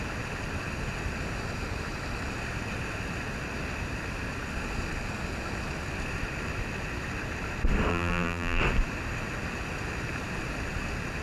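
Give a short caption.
Steady rushing of a trout stream's riffle as it pours over rock.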